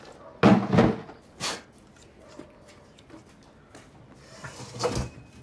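Household handling sounds: a loud thump about half a second in, a lighter knock shortly after, and another thump near the end, like a cupboard or door being shut.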